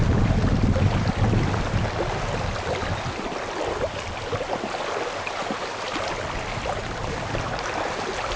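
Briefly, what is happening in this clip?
Fast-flowing river rushing over stones, a steady hiss of water.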